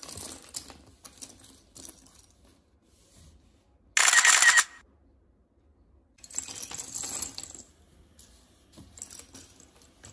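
Plastic Lego bricks clattering and clicking against one another and the tabletop as they are dropped from the hands and spread out, in several bunches of clicks. About three and a half seconds in comes a louder, denser half-second rattle.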